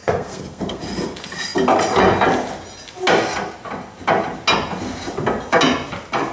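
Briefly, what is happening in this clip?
Irregular metallic clanks, knocks and scraping as hands work under a pickup truck's fuel tank, loosening the filler and vent hoses.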